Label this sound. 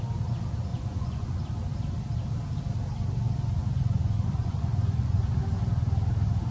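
engine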